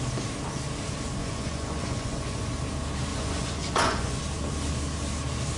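A chalkboard being wiped with an eraser over a steady room hum, with one sharp knock about three and a half seconds in.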